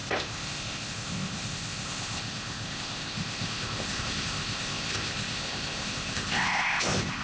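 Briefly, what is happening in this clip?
Scattered light knocks and clanks over a steady low hum.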